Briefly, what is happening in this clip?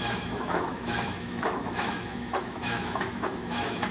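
Pallet board notcher and stacker line running with a steady machine hum.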